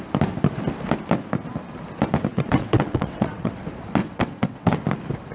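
Aerial fireworks shells bursting, a rapid, irregular run of sharp bangs and pops.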